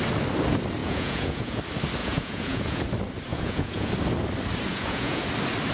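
Typhoon eyewall winds blowing in strong gusts with wind-driven rain, buffeting the microphone; the noise surges and eases every second or so.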